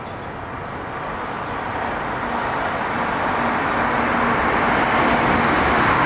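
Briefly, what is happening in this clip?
A multi-car Long Island Rail Road electric commuter train on the nearest track.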